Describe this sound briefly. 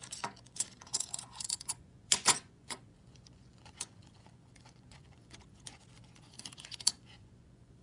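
Half dollar coins in a partly unwrapped paper roll clicking lightly against one another as they are thumbed along the stack.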